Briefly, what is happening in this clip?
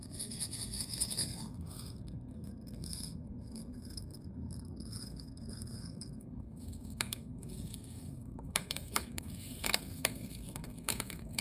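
Slime being handled in a clear plastic bowl, making scattered sticky clicks and crackles.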